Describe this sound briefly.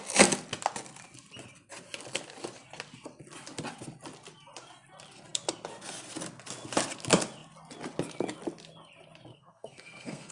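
Cardboard box being unpacked by hand: irregular scrapes, tearing and rustles of cardboard and tape.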